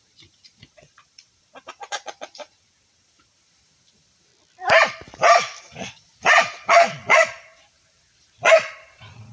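A dog barking, seven sharp barks in the second half: six in quick succession and one more about a second later, after a quick run of faint short ticks.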